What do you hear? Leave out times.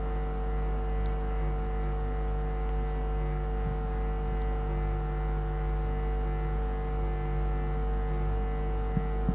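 Steady electrical mains hum from the sound or recording system.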